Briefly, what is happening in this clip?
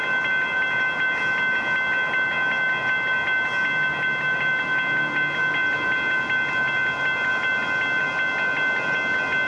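Railroad crossing warning bell ringing steadily and without a break, with several high ringing tones over a low rumble.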